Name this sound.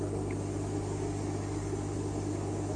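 mechanical hum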